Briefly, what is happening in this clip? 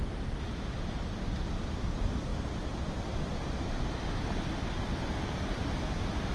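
Steady rushing of water from a mountain stream or waterfall.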